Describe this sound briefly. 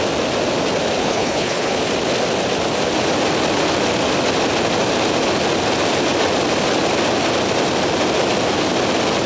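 Skyranger microlight in flight, its engine and propeller running steadily as a loud, even rushing drone heard from on board.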